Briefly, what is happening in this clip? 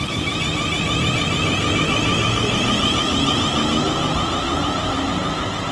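South Western Railway Class 450 Desiro electric multiple unit pulling away from the platform, its traction motor whine climbing in pitch as it accelerates over the rumble of wheels on rail.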